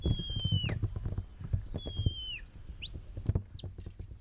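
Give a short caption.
A shepherd whistling commands to a working sheepdog as it brings in the sheep: a run of high, clean whistles, mostly falling in pitch, some held flat or rising.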